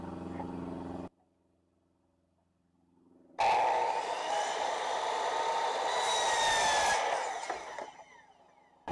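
Hitachi compound miter saw switched on a little under three and a half seconds in, running with a steady whine as its blade cuts a 45-degree miter through a trim board. It then winds down and stops about seven and a half seconds in.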